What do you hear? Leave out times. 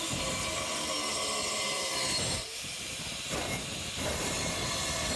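Handheld electric angle grinder grinding into a steel bar, a harsh rasping grind over the motor's whine.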